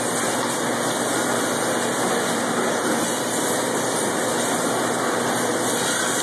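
Steady machinery noise and hiss of a seafood processing plant, even and unbroken throughout.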